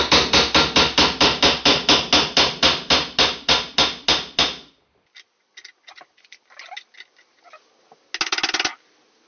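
A hammer tapping rapidly and evenly on the end of the Skywatcher NEQ6 mount's RA axis shaft, about five blows a second for some five seconds, driving the shaft and its new timing pulley back into the housing. A few light clicks follow, then a short clatter near the end.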